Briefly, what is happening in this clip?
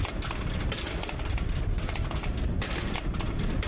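Tractor running under a steady low rumble, with the rattling clatter of the tractor-drawn tomato seedling transplanter it pulls through the field.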